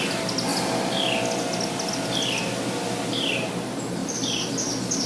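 Birds singing: one repeats a short downward-slurred note about once a second, while others add quick higher chirps. A faint steady hum runs underneath.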